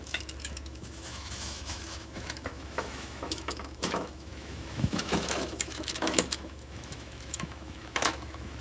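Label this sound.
handling noise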